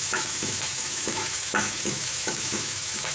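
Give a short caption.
Chopped onion frying in hot mustard oil in a metal kadhai: a steady sizzle, with a steel ladle scraping and clinking against the pan as it is stirred.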